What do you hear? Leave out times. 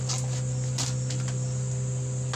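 Light plastic cups tapping and clacking now and then, as short sharp clicks scattered irregularly over a steady low hum.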